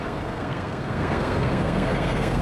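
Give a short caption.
City street traffic with a double-decker bus passing close.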